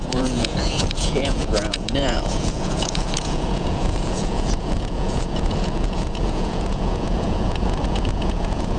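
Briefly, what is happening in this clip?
Steady road noise heard from inside a moving car's cabin: a low rumble of engine and tyres, with a few scattered sharp clicks.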